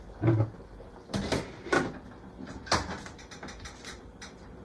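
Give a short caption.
Irregular knocks and clinks of pots, pans and dishes being handled at a kitchen stove and sink.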